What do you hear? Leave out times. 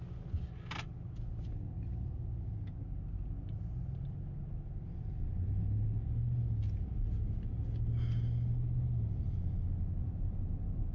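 Dodge Ram 1500's 5.7-litre HEMI V8 idling just after starting.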